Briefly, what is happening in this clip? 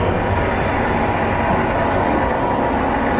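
A radio-controlled model catamaran ferry's drive motor and propellers running under way, heard from on board as a steady rushing noise with a thin high whine.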